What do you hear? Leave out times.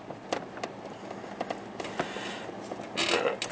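Rubber fuel line being worked by hand onto the nipple of an inline fuel filter: scattered small clicks and taps.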